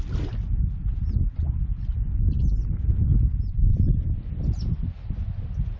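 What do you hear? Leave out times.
Wind buffeting the microphone in a fluctuating low rumble, with scraping and clicking as a rope is hauled hand over hand up out of a well over its concrete rim.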